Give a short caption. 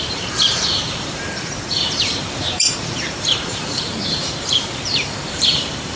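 Lovebirds chirping in short, high calls throughout.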